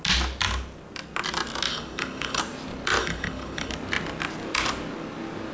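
Typing on a computer keyboard: a loud click just after the start, then a quick, irregular run of keystrokes that thins out near the end.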